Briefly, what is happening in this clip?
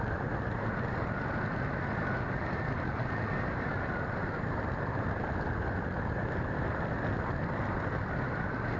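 Small electric motor and propeller of an RC plane on a 2S battery, heard from the onboard camera, whining at a steady pitch.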